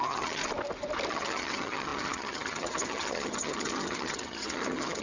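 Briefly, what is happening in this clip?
Mountain bike rolling fast down a dirt singletrack: tyres running over loose dirt and stones, the chain and frame rattling over the bumps, and the rear freehub buzzing with rapid clicks while coasting.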